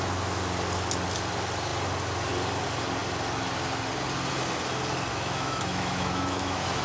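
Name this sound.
engine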